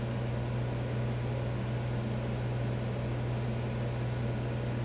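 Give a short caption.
A steady, loud low hum of running shop equipment.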